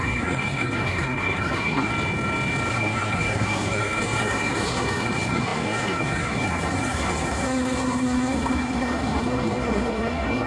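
Double-stack intermodal container cars rolling past at speed: a steady rumble of wheels on rail with a steady high-pitched ringing over it. Near the end the rear GE C44ACCTE distributed-power locomotive passes, adding a steady low diesel engine drone.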